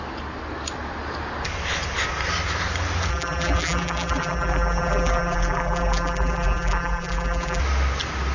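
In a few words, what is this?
eating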